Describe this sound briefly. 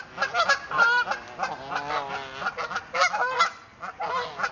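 A group of Canada geese honking loudly and almost without pause, many calls overlapping: the agitated honking of geese squabbling and charging at each other.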